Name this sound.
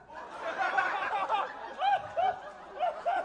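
crowd laughter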